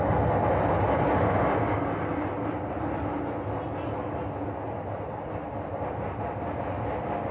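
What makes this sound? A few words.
fan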